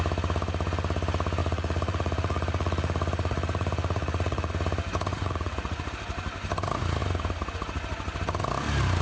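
Honda Click 125i scooter's single-cylinder engine idling through its stock muffler, whose inner tip has been cut off, so it sounds like a chicken pipe (an open racing pipe). The engine note rises briefly a couple of times in the second half.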